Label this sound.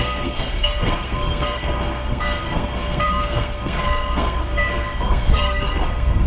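locomotive bell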